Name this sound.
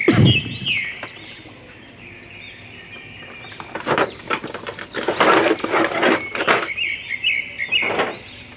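plastic packaging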